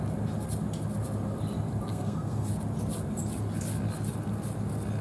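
A domestic cat chewing and smacking on food laid on a plastic bag, with many small irregular clicks. A steady low hum sits underneath.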